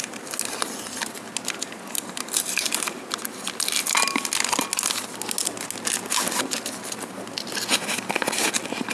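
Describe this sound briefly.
A chocolate bar's foil wrapper being torn open and peeled back by hand.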